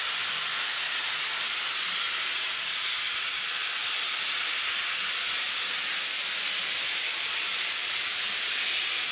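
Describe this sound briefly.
Steam locomotive venting steam: a steady, loud hiss.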